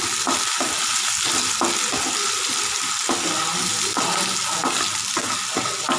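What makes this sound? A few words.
frying onions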